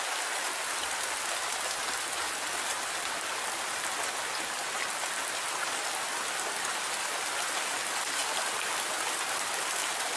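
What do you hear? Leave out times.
Steady rain falling, an even patter with scattered individual drop ticks.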